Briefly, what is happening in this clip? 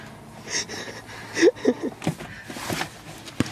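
A person shifting and climbing out of an SUV's cargo area: scattered knocks and bumps, with gasping breaths and a short grunt.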